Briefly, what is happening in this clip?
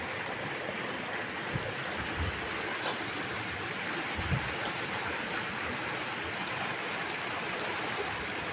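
Steady rush of flowing river water around rocks, with a few soft low bumps.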